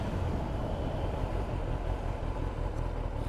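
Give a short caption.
Sportbike engine note falling as the bike slows from speed, with heavy wind rumble on the microphone.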